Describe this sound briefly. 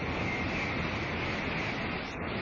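A Nozomi Shinkansen bullet train roaring past close by at about 270 km/h: a loud, steady rush of noise as the long train goes by.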